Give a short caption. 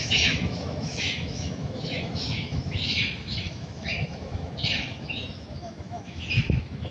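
Wild birds chirping in quick, short, high-pitched calls, repeated many times over a low background rumble.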